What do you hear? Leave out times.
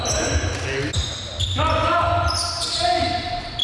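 Sound of an indoor basketball game in a gymnasium: players' voices calling out over the ball bouncing on the hardwood court, echoing in the hall.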